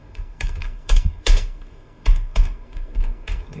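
Computer keyboard keystrokes: a string of irregular key presses as a shell command is typed, the loudest clacks about one and a half seconds in.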